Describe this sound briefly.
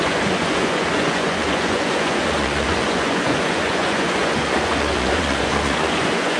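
Shallow, fast-flowing mountain stream rushing over rocks, a steady, even wash of water noise.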